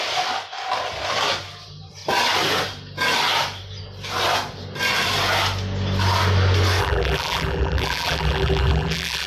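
Steel hand trowel scraping wet cement plaster onto a concrete block wall, in a string of short strokes.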